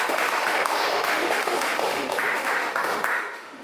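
Audience applauding in a small hall: steady clapping from many hands that fades out about three and a half seconds in.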